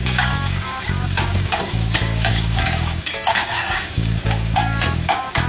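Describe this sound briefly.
Metal spoon and spatula scraping and tapping against a small metal saucepan in quick, uneven strokes while chopped onion sizzles in the pan.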